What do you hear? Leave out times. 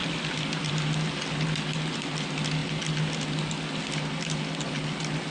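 Model coal train's wheels clicking and rattling irregularly over the track as loaded hopper cars roll past, over a steady low hum.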